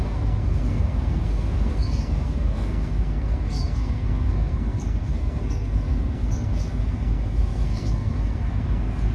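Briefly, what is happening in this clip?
Steady low rumble of a car carrier ship's engines running, with faint short high-pitched chirps now and then.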